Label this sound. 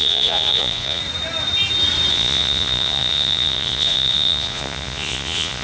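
traffic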